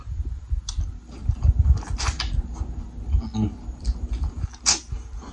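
A person chewing seafood boil food, with irregular wet mouth clicks and smacks. Near the end comes a sharper click as he bites into an ear of corn on the cob.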